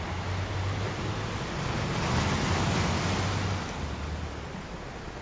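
Sea surf washing over and breaking against rocks, swelling to a louder rush about halfway through, then cutting off suddenly near the end.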